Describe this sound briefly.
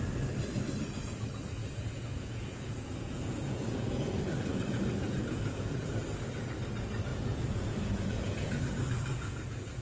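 A long train passing close by.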